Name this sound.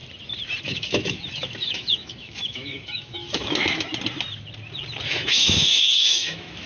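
pigeon wings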